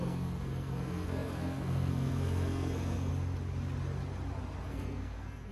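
A motor vehicle's engine running close by, a steady low hum that grows louder toward the middle and dies away near the end.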